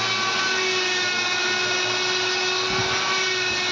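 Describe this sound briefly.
Electric angle grinder running at speed, a steady high whine as it grinds against a painted idol.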